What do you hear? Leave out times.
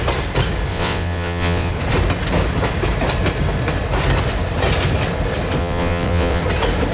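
Passenger train rolling past.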